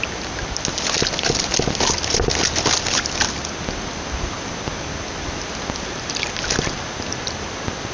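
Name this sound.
water splashing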